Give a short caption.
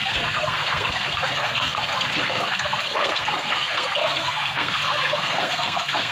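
Steady trickle of running water.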